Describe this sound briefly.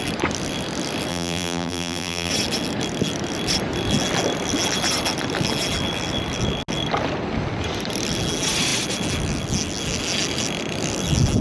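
Spinning reel being cranked steadily as a lure is retrieved.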